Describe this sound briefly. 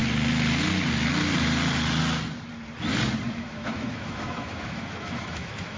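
Allison V-1710 V12 aircraft engine in a pulling tractor revving hard, its pitch wavering.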